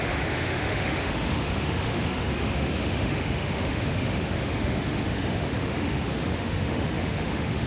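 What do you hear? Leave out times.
Waterfall rushing: a steady wash of falling water with no breaks, its brightness shifting slightly a few times.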